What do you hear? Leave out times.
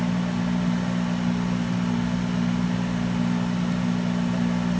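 Steady low machine hum.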